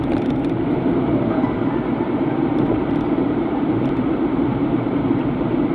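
Steady road and engine noise heard inside the cabin of a car driving along a city street.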